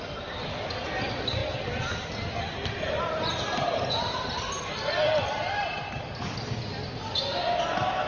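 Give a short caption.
Basketball game in a gym: a basketball bouncing on the hardwood floor amid voices of players and spectators, echoing in the large hall.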